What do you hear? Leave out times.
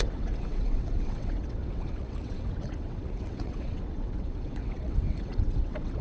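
Wind buffeting the microphone, a steady low rumble.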